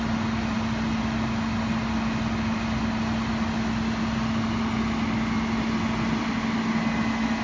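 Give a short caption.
Fire engines' diesel engines running steadily, a constant loud hum.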